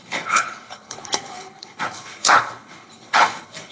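A metal spoon tossing chopped salad vegetables in a bowl: a few irregular scrapes and knocks, the loudest about two and a half seconds in and another near three and a half.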